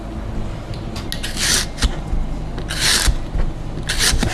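A Y-peeler scraping the green rind off a winter melon in several short strokes, about a second apart.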